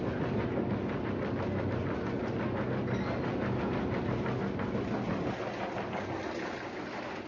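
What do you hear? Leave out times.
Drum wood chipper running loud and steady, its motor hum under a dense rapid clatter of wood scraps and offcuts being fed in and chipped.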